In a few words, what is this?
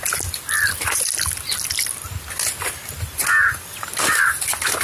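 crow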